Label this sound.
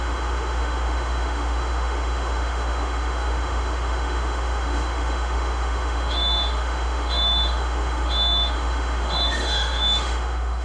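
heat press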